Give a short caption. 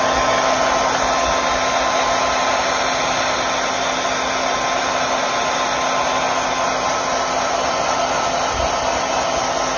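Blow dryer running steadily, a rush of air with a faint steady hum, blowing out a Moluccan cockatoo's feathers.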